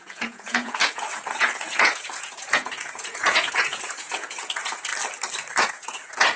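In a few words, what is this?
clicks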